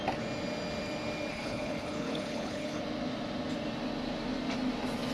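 Roland VersaUV LEC-330 UV printer-cutter giving one short beep as its test-cut button is pressed, then running with a steady hum, a faint high whine and a few light clicks as it starts a test cut.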